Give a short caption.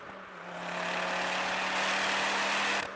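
Ford Focus ST's turbocharged petrol engine with a Milltek resonated exhaust under hard acceleration: three loud pulls, each rising in pitch and cut short by a quick upshift.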